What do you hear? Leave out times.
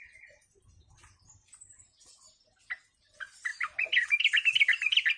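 Yellow-vented bulbul (trucukan) singing its bubbling 'ombyokan' chatter in two bursts of rapid notes.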